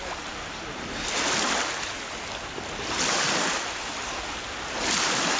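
Wind and water noise rising and falling in swells about every two seconds, with wind buffeting the microphone.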